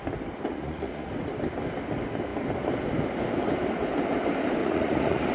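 Regional electric multiple-unit passenger train approaching on the rails, its running and wheel noise growing steadily louder as it nears.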